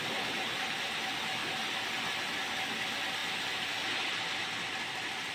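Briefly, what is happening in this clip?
Sawmill band saw running with a steady, unbroken mechanical noise.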